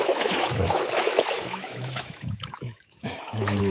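Shallow muddy river water splashing and sloshing irregularly as it is stirred up, with low voices in the background.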